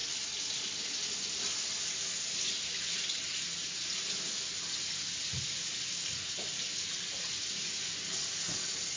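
Water running steadily from a tap into a sink as an egg is rinsed under it, with a few faint knocks; the tap is shut off near the end.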